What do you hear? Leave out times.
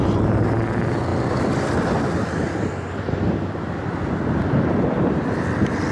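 Heavy truck tractor units passing one after another, some on loud open exhaust pipes, their diesel engines pulling hard with the pitch rising and falling through gear changes.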